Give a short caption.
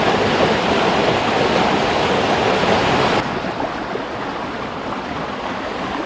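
A shallow river rushing steadily over stones.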